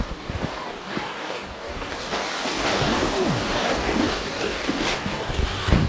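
Shallow pond water sloshing and splashing as people wade and reach into a hole in the muddy bank, with a few louder thumps near the end.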